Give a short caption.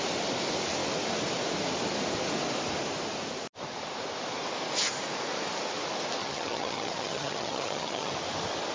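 Steady rushing of a fast river over rocks, a continuous whitewater noise.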